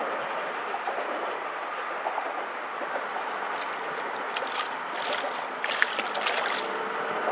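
A small hooked red drum (puppy drum) thrashing and splashing at the water's surface as it is reeled in, with a run of splashes in the middle, over a steady rushing background noise.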